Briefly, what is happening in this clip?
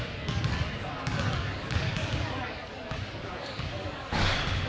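Several basketballs bouncing irregularly on a hardwood gym floor, many overlapping thuds, over indistinct voices of people talking in the gym.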